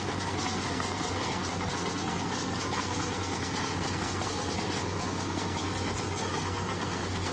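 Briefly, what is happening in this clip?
Diesel engines of excavators and crawler bulldozers running steadily together in a dense, even drone with a fine regular engine pulse.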